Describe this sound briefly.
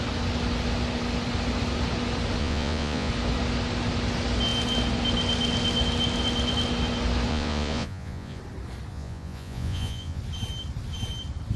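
A sensor cane's obstacle alarm beeping high-pitched, going off when someone is in the cane's path. It gives a fast run of beeps.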